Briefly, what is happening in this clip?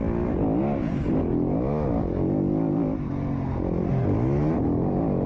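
Dirt bike engine being ridden hard, revving up and dropping back over and over as it accelerates, shifts and brakes.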